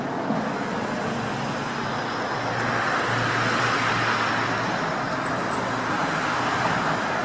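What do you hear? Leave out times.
Steady rumble of road traffic, with passing vehicles swelling and fading several times.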